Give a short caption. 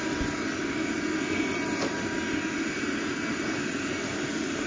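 SOWTECH cordless rechargeable hand vacuum switching on.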